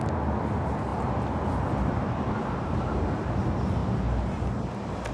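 Steady road traffic noise, with a few faint clicks.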